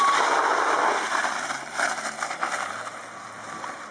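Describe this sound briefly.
Ford Mondeo estate idling.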